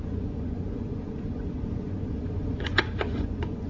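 Oat milk poured from a carton into a glass of iced coffee over a steady low hum, then a few light clicks and taps of glass and ice about three seconds in.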